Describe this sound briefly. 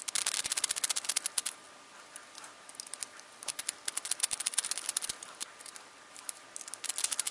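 A small T8 Torx screwdriver backing screws out of a laptop hard drive's aluminium sled.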